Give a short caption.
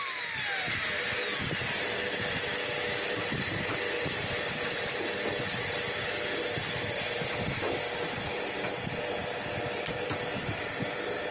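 Ronix compact trim router running at a steady high whine.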